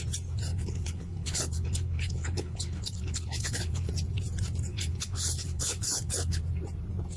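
Close-miked eating sounds: wet chewing and lip smacking on roast chicken, with meat being torn apart by hand, as a dense run of short clicks and crackles over a steady low hum.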